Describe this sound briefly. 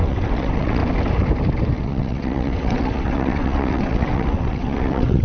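Mountain bike rolling fast down a dry dirt trail: tyres on dirt and the bike rattling over bumps, under steady wind noise on the microphone.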